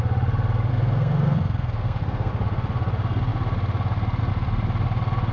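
Motorcycle engine running under way, a steady rapid pulsing with a short rise in pitch about a second in as the throttle opens. The sound fades out near the end.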